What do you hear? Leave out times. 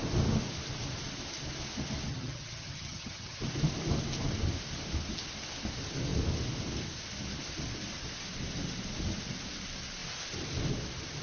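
Steady rain with rolling thunder.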